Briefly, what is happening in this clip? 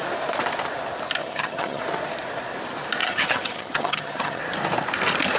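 Skateboards rolling on concrete, with many sharp clacks of boards popping, landing and hitting ledges.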